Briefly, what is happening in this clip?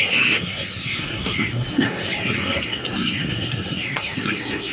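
Chickens clucking and small birds chirping on and on, with a few sharp metallic clinks of steel dishes.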